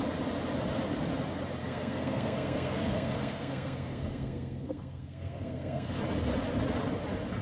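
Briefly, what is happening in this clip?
Small ocean waves washing ashore.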